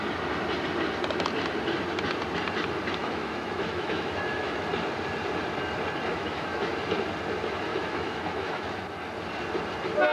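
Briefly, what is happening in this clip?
Freight train of boxcars rolling past, wheels clicking over rail joints under a steady rumble.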